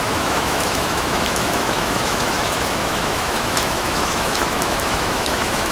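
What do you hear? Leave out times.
Steady rain falling: an even hiss with many small scattered ticks of drops.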